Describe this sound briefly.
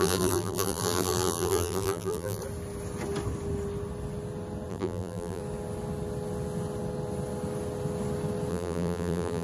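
Mini excavator's engine and hydraulics running steadily with a steady whine as it works its bucket. A few louder noisy bursts come and go over the running.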